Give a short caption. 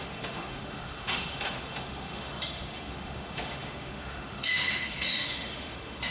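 City street ambience.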